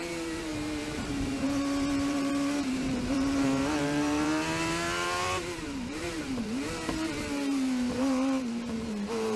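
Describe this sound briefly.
Suzuki GSX-R750 inline-four motorcycle engine in a crosskart, heard from the cockpit, running at high revs under racing load.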